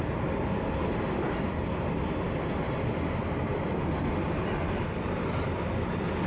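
The engines of the ferry Mercandia IV running under way, a steady low rumble.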